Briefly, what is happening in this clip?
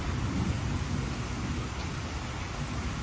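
Steady rain falling, with a continuous low rumble underneath.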